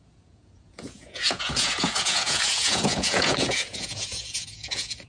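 Paper page of a model-kit instruction booklet being turned by hand: a rustle and crackle lasting about four seconds, starting about half a second in, then one sharp tap near the end.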